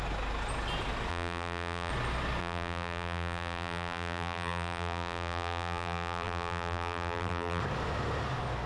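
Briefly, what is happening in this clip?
City road traffic heard from a moving motorcycle.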